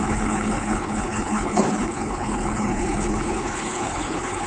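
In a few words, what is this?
engine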